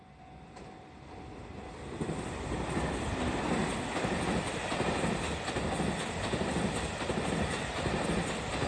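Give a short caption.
Japanese level-crossing warning bell ringing in a steady, repeating rhythm.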